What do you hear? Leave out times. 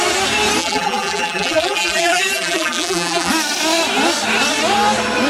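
Several nitro-powered RC monster trucks' small glow-plug engines screaming and revving up and down together, their pitches rising and falling as the trucks accelerate and back off around the track.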